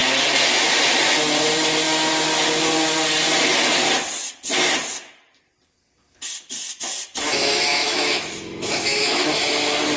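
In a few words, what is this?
air saw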